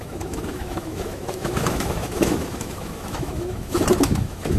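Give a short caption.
A large flock of pigeons cooing as they crowd in to feed, with flapping wings.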